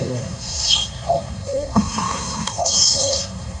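Common cuckoo calling its two-note "cuck-oo" twice, the second note lower than the first. Other small birds twitter high in the background.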